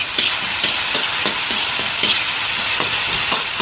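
Chili, shallot and garlic paste sizzling in hot oil in a wok, with a metal spatula scraping and knocking against the wok in irregular strokes, about two or three a second.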